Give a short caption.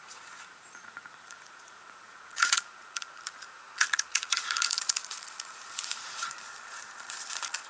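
Dead maple branches being snapped off by hand.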